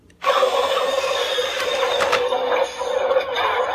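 The motorised transforming mechanism of a toy R/C Batmobile running as the vehicle lowers from its raised battle mode back to car form. It starts about half a second in, runs steadily with a few clicks midway, and stops as the body settles.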